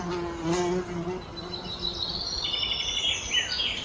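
A flying insect buzzes with a wavering drone that fades out about two seconds in. A bird then gives a short run of high chirps ending in a falling note.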